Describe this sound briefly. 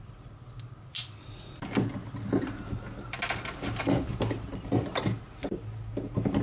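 Hands handling cylindrical lithium-ion cells and a plastic battery-pack cell holder: scattered clicks, taps and rustles as the cells are fitted into their slots. A few sharper clicks stand out.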